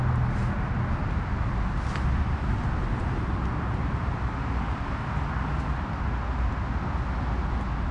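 Steady, continuous noise of road traffic circling a roundabout, a low drone of engines and tyres without a break.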